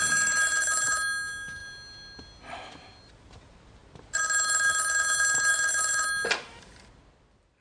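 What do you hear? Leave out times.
Old-fashioned telephone bell ringing.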